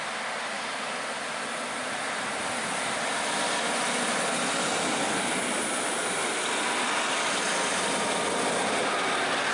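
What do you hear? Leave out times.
A Virgin Trains Class 390 Pendolino electric train passing at speed, with a high whine that falls slightly in pitch and a loud rush of noise.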